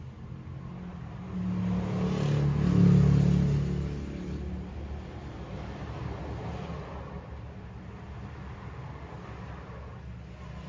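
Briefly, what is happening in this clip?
A passing road vehicle over a steady low rumble.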